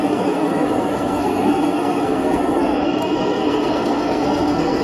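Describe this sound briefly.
A 1/16-scale remote-control Leguan bridge-layer tank model running, with a steady mechanical drone and a faint high whine that wavers in pitch.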